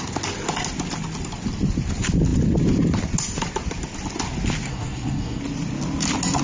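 Scattered light taps and slaps of a toddler's flip-flops and a plastic football on concrete paving stones as the ball is kicked and chased, thickest near the start and again near the end. A louder low burst of sound about two seconds in.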